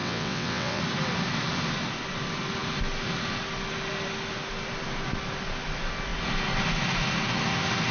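Marine One, a Sikorsky VH-3D Sea King helicopter, idling on the ground with its rotors still: a steady turbine whine with a thin high whistle, growing louder about three-quarters of the way in. Two brief knocks are heard near the middle.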